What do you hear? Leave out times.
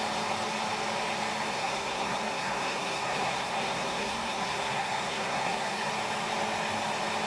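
Electric heat gun running steadily, its fan pushing a rush of hot air with a faint low hum beneath, shrinking heat-shrink tubing over a relay's soldered leads.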